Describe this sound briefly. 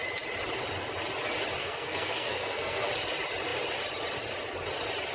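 New York City subway 6 train car running on a tight curve: a steady rumble of wheels on rail.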